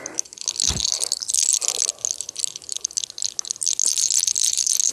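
A lock of hair being rolled tight between the fingers and pulled in hair cracking ('sacar los soles'), giving fine crackling and rustling that comes in clusters, densest from about four seconds in. The crackle is the 'burst' that the technique aims for. There is a soft thump just under a second in.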